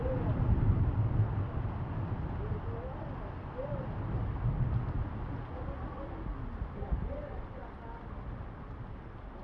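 Steady heavy rain falling on a corrugated sheet-metal roof and the ground, slowly easing in loudness, with faint voices in the distance.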